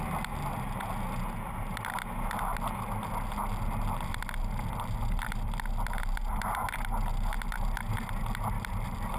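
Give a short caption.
Polaris RZR 800 side-by-side's engine running on a snowy downhill track.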